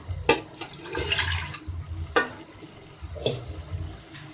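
A steel spoon stirring thick chickpea masala in a metal pan, giving several sharp clinks and scrapes of metal on metal, over a faint frying sizzle.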